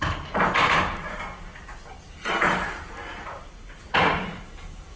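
Hard objects being handled and set down on a work table: five separate knocks and clatters, the sharpest about half a second in and another a little past halfway.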